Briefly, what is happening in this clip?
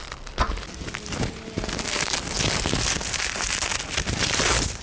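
Plastic and paper wrapping being torn and crumpled off a new tripod as it is unwrapped.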